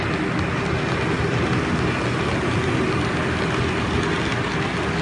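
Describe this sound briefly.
Model train of BNSF diesel locomotives and freight cars running past close by: a steady rolling rattle of small wheels on track with a faint motor hum.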